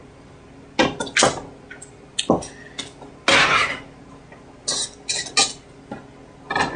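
A metal bench scraper scooping diced carrots off a plastic cutting board and tipping them into a stainless steel bowl: a string of short knocks and clicks, with longer scraping stretches about three and a half seconds in and again near the end.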